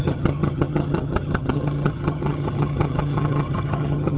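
Vintage snowmobile engine idling at close range, an even, rapid popping beat over a steady low hum.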